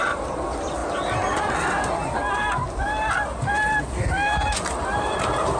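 A flock of laying hens calling: a run of short, rising-and-falling squawks, about two a second, over the general noise of the flock.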